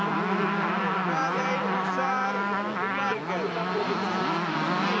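Several motocross bikes' two-stroke engines buzzing and revving together, their pitches rising and falling as the riders work the throttle.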